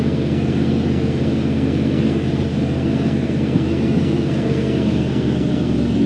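1976 Chevy C65 log truck's engine running steadily while its hydraulic log loader is worked by hand levers.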